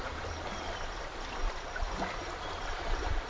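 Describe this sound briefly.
Outdoor ambience: a steady rushing noise over a low rumble, with a few faint, brief high chirps.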